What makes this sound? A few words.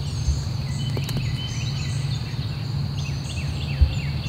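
wild turkey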